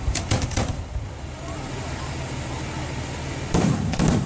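Aerial fireworks shells bursting: three quick sharp bangs in the first second, then two loud booms close together near the end.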